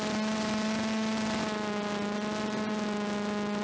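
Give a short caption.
DJI F330 quadcopter's brushless motors and propellers whining steadily, heard close up from the onboard camera.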